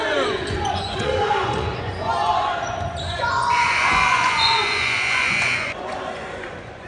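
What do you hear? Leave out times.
Basketball game in a gym: the ball bouncing on the hardwood and players and spectators shouting, echoing in the hall.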